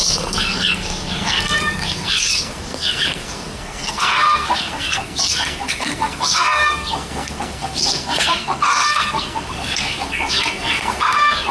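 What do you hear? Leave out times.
Domestic chickens clucking: many short calls in an irregular run.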